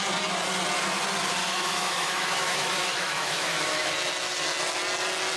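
Several 125-class micro sprint car engines running together in a pack on a dirt oval, their pitches drifting up and down as the cars work through the turns.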